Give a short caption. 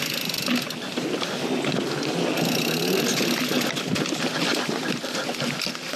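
YT Jeffsy full-suspension mountain bike riding down dirt singletrack: steady tyre noise over dirt and dry leaves, with frequent clicks, knocks and rattles as the bike hits roots and bumps.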